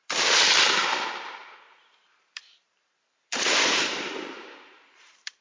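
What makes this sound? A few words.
rifle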